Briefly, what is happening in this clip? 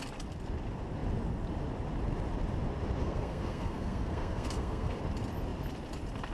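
Mountain bike descending a dirt singletrack: a steady rush of wind on the camera microphone mixed with tyre rumble over the dirt, with a few sharp clicks and rattles from the bike.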